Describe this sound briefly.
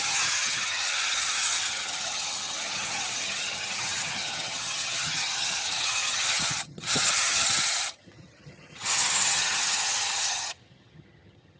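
Honda HHH36AXB cordless battery hedge trimmer running, its reciprocating blades cutting the hedge.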